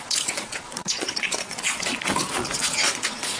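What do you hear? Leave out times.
Thick Xinjiang fried rice noodles in oily sauce being slurped into the mouth and chewed, heard up close.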